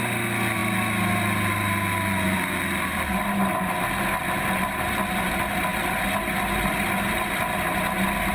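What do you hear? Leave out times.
Honda CB1000's inline-four engine heard from its crash bar, with steady wind and road hiss.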